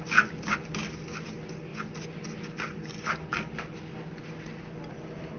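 Wooden spatula scraping and stirring dry, granular brown sugar in a small pan as it heats toward caramel: a series of short scrapes through the first three and a half seconds, then only a faint steady hum.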